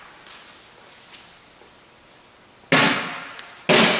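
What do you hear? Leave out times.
Single strong strikes on a drum, each a cue to change focus.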